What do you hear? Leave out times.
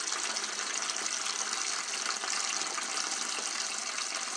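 Water pouring from a drain hose into a plastic bucket as the house's water lines are drained after the main is shut off.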